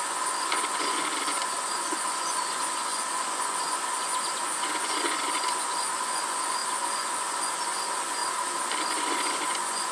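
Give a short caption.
Steady high-pitched insect chorus, typical of crickets on a summer day.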